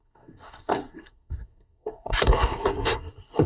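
Cardboard box and its packing being handled: rustling and scraping, with a couple of knocks about two seconds in and more rustling near the end.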